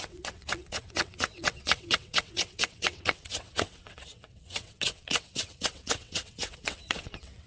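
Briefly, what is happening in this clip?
Kitchen knife chopping red onion and green capsicum on a wooden cutting board.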